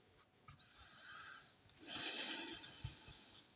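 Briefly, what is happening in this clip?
Stampin' Blends alcohol marker rubbing over a small die-cut cardstock flower as it is coloured in. Faint ticks come first.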